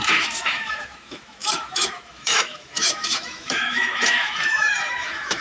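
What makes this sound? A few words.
rooster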